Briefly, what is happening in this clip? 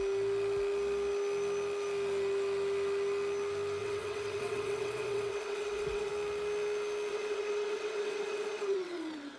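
Small Harbor Freight wet tile saw with a diamond blade running at a steady whine while mosaic tile is cut.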